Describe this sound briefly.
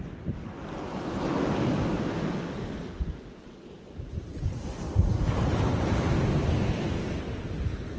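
Surf breaking on a beach.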